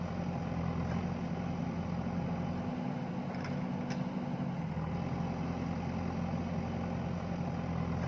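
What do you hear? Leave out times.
JCB backhoe loader's diesel engine running steadily as the machine works on the slope, its note shifting a few times, with a few faint knocks.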